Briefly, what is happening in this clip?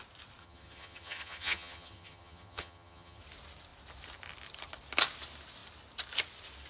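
Corn leaves and husks rustling and crinkling as ears of corn are pulled from the stalks by hand, broken by about five sharp snaps as ears break off.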